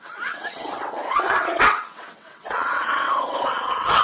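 Small toy dog growling over its plate of pasta as a hand comes near: food guarding. Two long growls with a short break between them about two and a half seconds in.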